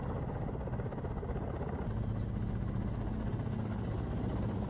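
Military helicopters hovering low at close range: steady, dense rotor and engine noise with a fast, even rotor beat.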